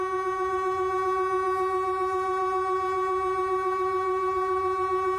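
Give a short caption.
Taiwan Railway train's horn held in one long, unbroken blast at a steady pitch, sounded as a memorial to the victims of the Qingshui Tunnel accident and heard from inside the driver's cab.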